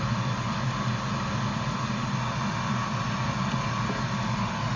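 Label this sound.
machine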